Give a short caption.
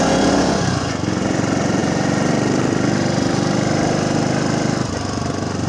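Triumph Tiger Cub trials bike's single-cylinder four-stroke engine running on the move, its revs rising and falling a few times, over a steady hiss of wind and wet road.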